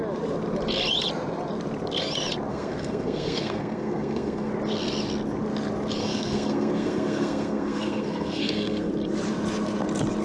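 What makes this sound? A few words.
fly line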